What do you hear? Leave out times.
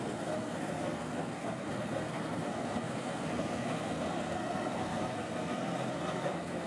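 Claas Columbus combine harvester running in the field.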